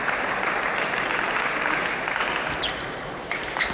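Crowd applause fading out over about three seconds, then a few sharp clicks of a table tennis ball as play resumes.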